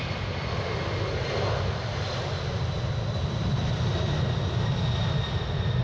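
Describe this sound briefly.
Large jet airliner's turbofan engines, growing steadily louder as the aircraft comes closer.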